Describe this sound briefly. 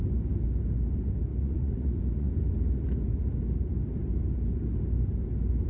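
Steady low rumble of a SpiceJet Boeing 737 heard from inside the passenger cabin on final approach, with flaps extended.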